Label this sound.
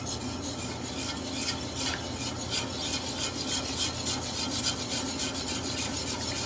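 stirring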